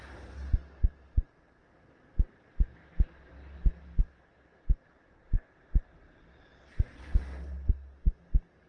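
Waves washing up on the beach, one wash near the start and another about six and a half seconds in, over a faint steady hiss. Loudest are short, sharp low thumps, roughly two a second at uneven intervals.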